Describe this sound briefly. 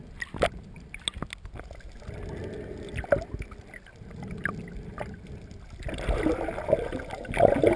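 Underwater gurgling and bubbling, muffled through a GoPro's waterproof housing.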